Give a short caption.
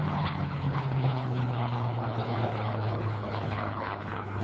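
P-51 Mustang's Packard Merlin V-12 engine running loud as the fighter flies past.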